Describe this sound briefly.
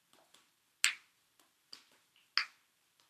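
Juggling balls smacking into the hands as they are caught in a three-ball multiplex pattern. There are six sharp pats at uneven intervals, with quiet between them.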